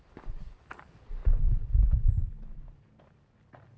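Footsteps on a dirt forest path, a few separate steps, with a loud low rumble on the microphone lasting about a second in the middle.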